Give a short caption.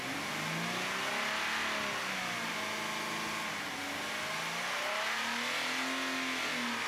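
2014 Ford Mustang engine, fitted with an aftermarket cold air intake, free-revved with the hood open: about four revs that climb and fall back.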